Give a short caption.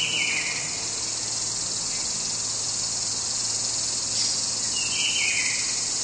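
Steady high-pitched insect chorus.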